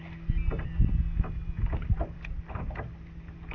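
Water slapping and knocking against the hull of a small fishing boat, irregular thumps over a steady low hum.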